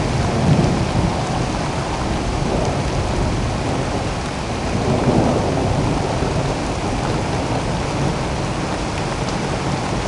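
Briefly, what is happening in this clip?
Steady rain falling through a thunderstorm.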